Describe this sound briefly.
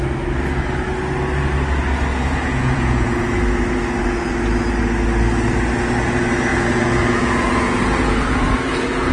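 A vehicle engine idling: a steady low rumble with a constant hum.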